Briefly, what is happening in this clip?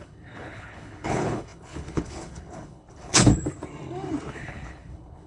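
A coiled steel sawmill bandsaw blade is uncoiled by hand, the springy band scraping and rustling against cardboard.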